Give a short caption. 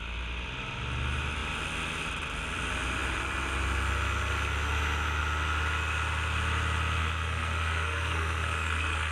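Paramotor engine under throttle.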